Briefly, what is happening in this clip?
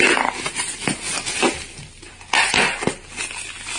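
Clear plastic wrapping being crinkled and crumpled by hand.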